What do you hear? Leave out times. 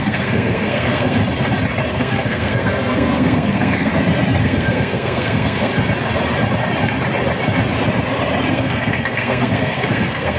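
MEMU electric train running on the track: wheels rumbling and clacking over rail joints.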